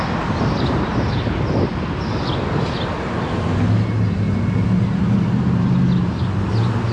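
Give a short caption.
City street traffic: a steady traffic rumble.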